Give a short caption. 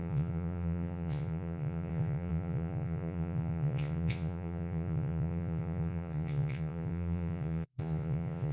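A steady low hum, with a few faint light clinks of a spoon against glass bowls and a baking dish as cooked lentils are spooned over rice.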